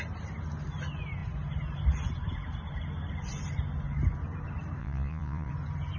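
Steady low outdoor rumble, like distant traffic, with a faint hiss over it and a few brief high rustles.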